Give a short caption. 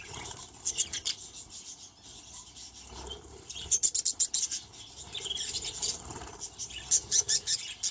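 Budgerigars chattering: rapid high chirps, warbles and squawks.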